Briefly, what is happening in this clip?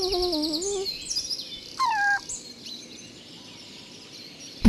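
Birdsong with small chirps runs throughout.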